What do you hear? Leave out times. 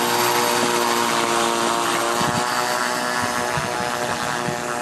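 Twin counter-rotating propellers of a radio-controlled model airplane humming as it taxis.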